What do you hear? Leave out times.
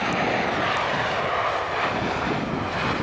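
Boeing 737-800's CFM56 turbofan engines running loud as the airliner rolls out after touchdown: a steady jet roar that swells a few times.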